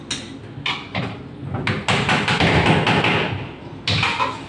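Sharp knocks and taps from hanging-cabinet installation work, several single hits in the first two seconds, then a rougher stretch of steadier noise lasting over a second, and another knock near the end.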